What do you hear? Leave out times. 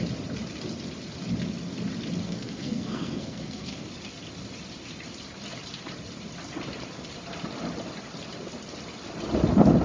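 Thunder.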